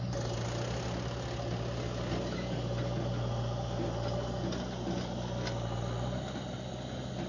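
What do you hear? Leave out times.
JCB 3DX backhoe loader's diesel engine running steadily under working load, its note dipping and changing a few times as the loader and backhoe are worked.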